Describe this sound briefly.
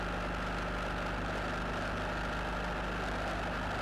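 Steady engine and road noise of a vehicle cruising on a wet motorway, recorded on board, with a constant low hum and no change in speed or pitch.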